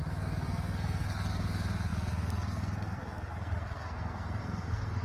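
Motorcycle engine running steadily as the bike circles nearby, louder for a couple of seconds, easing off a little past the middle and swelling again near the end.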